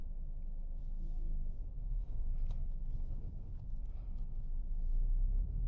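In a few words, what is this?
car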